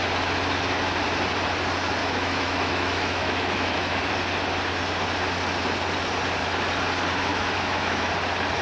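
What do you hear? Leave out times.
Dolomite quarry crushing and screening plant running: a steady, unbroken machinery drone with a deep hum underneath.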